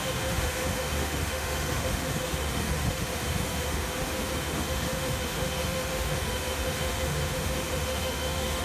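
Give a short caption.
Mobile snow melter and wheel loader running steadily and loudly, a constant hum tone over the machinery noise.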